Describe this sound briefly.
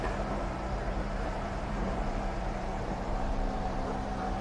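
A machine running steadily nearby, a low even hum with a noisy edge over it.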